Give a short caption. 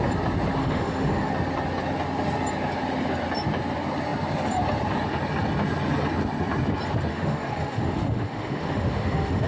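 Crawler bulldozer at work: its diesel engine running steadily while its steel tracks clatter without a break, the engine note shifting a few times as it works.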